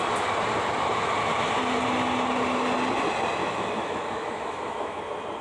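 Passenger express train's coaches running past at speed: a steady rush of wheels on rail, loudest about two and a half seconds in, then fading as the last coach goes by. A steady low tone sounds for about a second and a half near the middle.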